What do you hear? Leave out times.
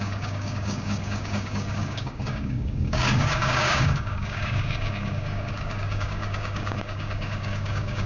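Ceiling fan running at speed: a steady electric motor hum with the whoosh of air from the spinning blades.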